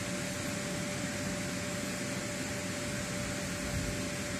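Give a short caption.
Electric blower of an inflatable bounce house running steadily, a constant hum with rushing air.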